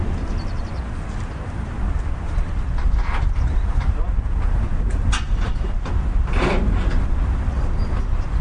ostrava, lunapark IV, day after
Česko, European Union